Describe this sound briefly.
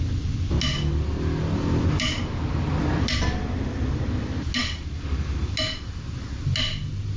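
Cylinder head bolts being broken loose with a long breaker bar and socket, worked in a crisscross order.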